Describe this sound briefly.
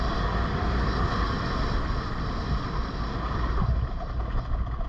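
Off-road race engine running hard, revving up and down, with a steady rush of noise over the microphone.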